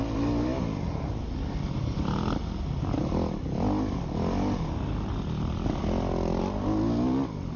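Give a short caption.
Yamaha dirt bike engine heard up close, revving up and falling back again and again as the rider works the throttle through the gears.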